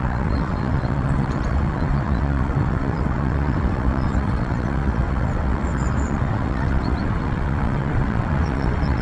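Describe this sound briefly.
Steady low engine rumble of heavy machinery.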